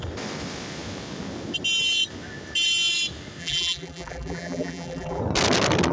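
Ride on a moving motorcycle: steady engine and road noise, with a horn beeping briefly several times in the first two-thirds. Near the end a loud rush of wind hits the microphone.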